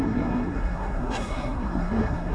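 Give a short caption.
Porsche Cayman GT4's 3.8-litre flat-six heard inside the cabin.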